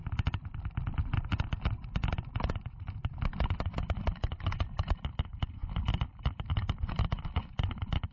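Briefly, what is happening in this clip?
Electric mountain bike ridden over a rough dirt trail, heard from a camera mounted on the bike: constant irregular rattling and knocking as the bike jolts over the ground, over a low rumble of tyres and wind.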